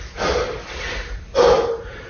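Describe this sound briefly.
A man breathing hard from exertion during a set of dumbbell snatches.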